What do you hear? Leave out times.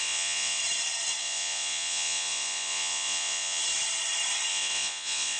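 Milwaukee M18 Fuel 9-inch cordless cutoff saw with a Roc Crusher Supreme diamond blade wet-cutting a concrete paver: a steady high whine over a harsh grinding hiss.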